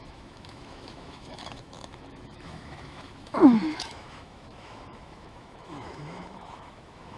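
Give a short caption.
Weeds being pulled by hand from soft, rain-wet garden soil.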